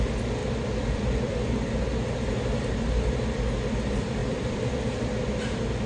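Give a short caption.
Steady low mechanical hum with an even hiss: room background noise, with no distinct events.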